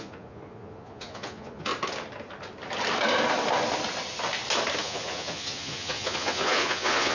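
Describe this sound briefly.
Bursts of rapid clicking, rustling and scraping from handling at a skillet of vegetables.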